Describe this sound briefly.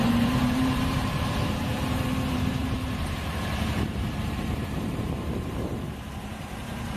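Mack E7 12-litre inline-six diesel of a 1998 Mack RD688SX dump truck running steadily while the hydraulic hoist raises the steel dump bed.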